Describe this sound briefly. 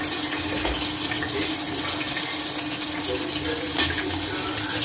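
Pork chops sizzling in hot oil in a frying pan: a steady hiss.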